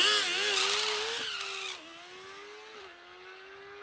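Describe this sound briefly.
Suzuki GSX-R1000R inline-four held at steady high revs on the drag strip start line.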